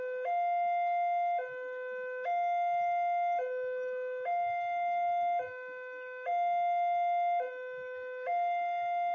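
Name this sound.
level crossing alarm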